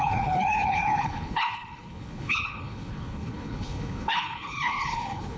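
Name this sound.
dog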